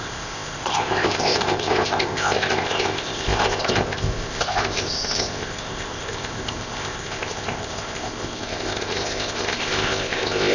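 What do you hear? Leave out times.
Liquid poured from a plastic jug into plastic bottles, in two pours.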